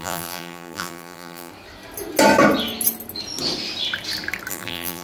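A metal kitchen vessel knocks once about two seconds in and rings briefly, then rinse water splashes faintly as it is tipped into a pressure cooker.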